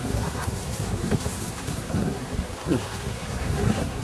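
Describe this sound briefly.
Wind buffeting the microphone, a rumbling low noise that rises and falls with the gusts.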